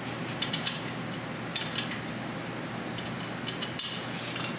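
Steel tools and the clamping fixture clinking and clicking as a cylinder head is handled and adjusted, about half a dozen sharp metal-on-metal knocks with a short ringing, over a steady shop hum.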